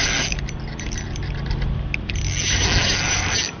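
Spinning reel being cranked against a hooked crappie: a mechanical whirring of the reel in two spells, one at the start and one from about two seconds in until shortly before the end.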